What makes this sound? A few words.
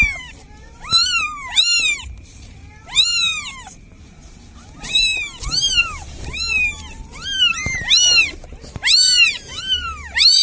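kitten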